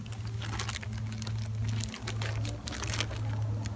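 Clear plastic zip-top bag being handled and pressed shut: a run of faint crinkles and small clicks over a steady low hum.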